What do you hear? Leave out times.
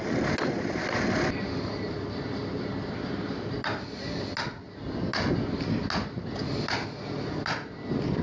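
Hammer striking a steel form stake over and over, each blow a sharp ringing clank, driving the stake in to hold a concrete slab form.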